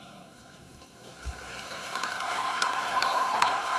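Audience applause that starts about one and a half seconds in and builds, with scattered individual claps and one person holding a long cheer over it.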